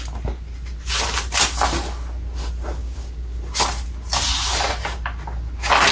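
Paper pages of a handmade journal rustling and swishing in short bursts as they are handled and a page is turned.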